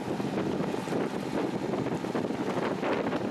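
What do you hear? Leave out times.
Wind buffeting the microphone over the steady rush of water along the hull of a yacht under way.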